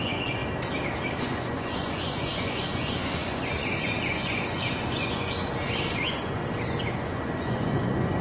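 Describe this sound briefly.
Wild songbirds giving many short chirps and chip calls at irregular intervals, over a steady rushing background noise.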